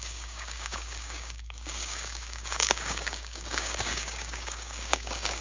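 Bubble-wrap and clear plastic packaging crinkling and crackling as it is handled and turned over, with a few sharper crackles about halfway through.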